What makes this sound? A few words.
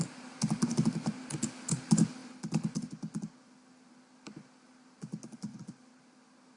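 keyboard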